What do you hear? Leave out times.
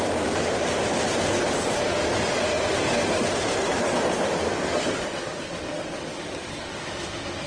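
Freight train of open hopper cars rolling past, a steady loud rumble with the clatter of wheels on rail.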